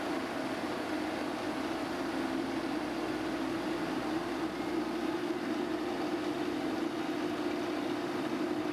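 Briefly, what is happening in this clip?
Huron SXB 523 CNC bed milling machine powered up and idling, with no cutting: a steady mechanical hum under a broad hiss.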